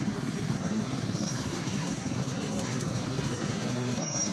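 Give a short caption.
A small engine running steadily, with a fast even pulse.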